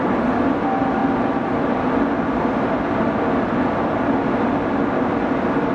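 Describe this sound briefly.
Series 713 AC electric multiple unit standing at the platform with its equipment blowers running.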